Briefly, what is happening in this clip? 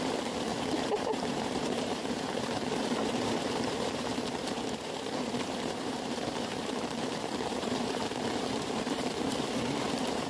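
Bottle-fed lamb suckling milk from a feeding bottle: a steady run of sucking and slurping.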